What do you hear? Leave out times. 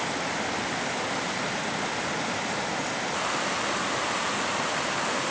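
Steady rushing of flowing water, a river or stream running close by, unbroken.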